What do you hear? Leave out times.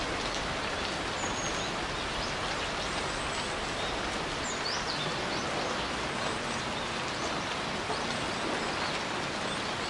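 Steady rain falling on a surface, an even hiss with scattered drop ticks.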